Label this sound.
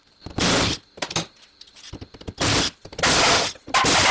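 impact driver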